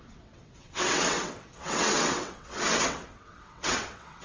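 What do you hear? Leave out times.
Canopy mosquito net curtains being pulled and slid along their overhead frame: about twenty short rasping swishes at irregular intervals.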